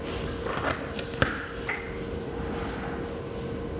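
Soft handling rustles and a sharp click as a PinePhone is picked up in the hand, over a steady faint hum.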